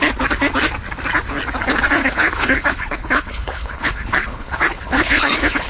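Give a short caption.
A flock of ducks quacking, many short calls overlapping without a pause.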